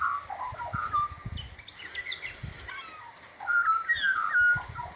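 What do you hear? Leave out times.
Australian magpie singing in repeated bouts of quick, varied warbling phrases with sliding notes, separated by short pauses.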